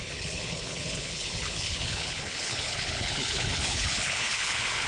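Fish sizzling as it fries in a pan of very hot oil, the hiss swelling about three and a half seconds in. Wind rumbles on the microphone underneath.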